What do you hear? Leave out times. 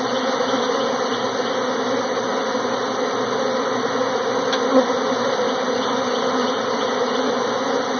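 Honey bees buzzing in a steady hum around an open hive, a freshly cut-out colony being installed in a new box.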